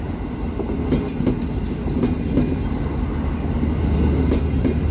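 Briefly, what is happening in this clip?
Departing passenger train rolling by on the track: a steady low rumble, with a run of clicks and knocks as the wheels cross rail joints.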